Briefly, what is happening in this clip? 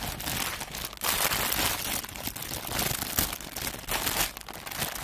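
Small plastic bags of diamond-painting drills crinkling and rustling as they are handled and pushed into place, almost without a break apart from a few short pauses.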